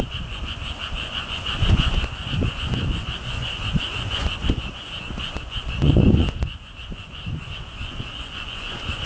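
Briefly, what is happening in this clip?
A chorus of frogs calling in a steady, fast trill, with strong wind gusting against the microphone in irregular low rumbles.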